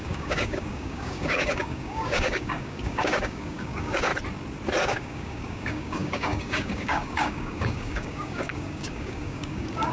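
Knife and hands scraping and tapping on a plastic cutting board while raw liver is sliced: a series of short scrapes, with a few sharper clicks in the second half.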